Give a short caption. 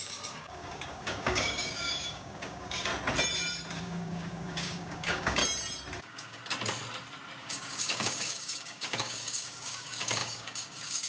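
Flywheel-driven mechanical power press running and cutting steel flat bar into blanks, with repeated sharp metal clanks as the ram strikes and cut pieces and bars clink against each other.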